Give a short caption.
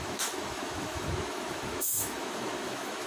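Cap of a plastic soda bottle being twisted open: a few sharp clicks.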